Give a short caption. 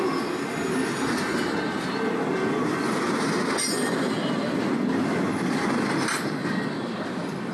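BNSF double-stack intermodal freight cars rolling past close by: a steady rumble of steel wheels on the rails, broken by a few sharp clacks.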